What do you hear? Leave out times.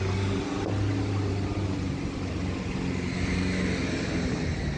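A motor vehicle passing nearby.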